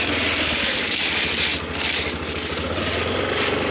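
A small scooter engine running steadily as the scooter moves off under the learner, a low even hum with a hiss over it that swells and fades a few times.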